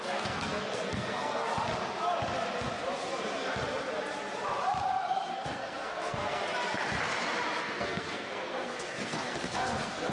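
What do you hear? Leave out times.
A basketball bouncing on a hard indoor court during a pickup streetball game: many sharp thuds at an uneven pace, over a steady hum of players' voices.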